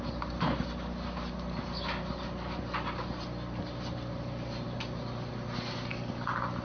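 Hands working a plastic helmet with a cloth or pad: scattered short scuffs and rubs, with a sharper knock about half a second in, over a steady low hum.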